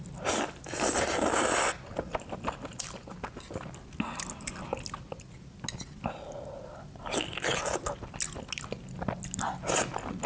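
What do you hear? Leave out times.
A person eating garlic-topped grilled oysters: wet chewing and small mouth clicks, with several louder short slurps as the oyster is sucked from the shell.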